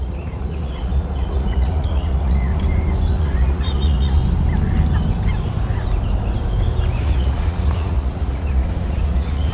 Soundscapes > Nature
A field recording at Blithfield Reservoir, Staffordshire. Morning time.